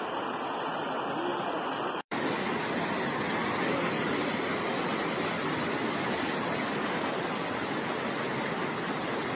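Floodwater rushing fast along a flooded street: a steady, dense noise of churning water. It drops out for an instant about two seconds in and carries on.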